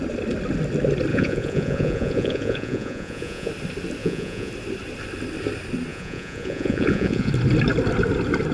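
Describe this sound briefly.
Scuba breathing through a regulator, heard underwater.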